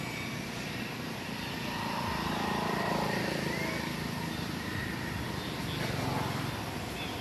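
Low engine rumble of passing road traffic, swelling through the middle and easing off near the end.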